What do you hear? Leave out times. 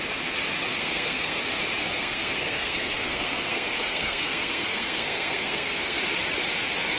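Mountain waterfall pouring down over rock: a steady, even rush of water with no change in level.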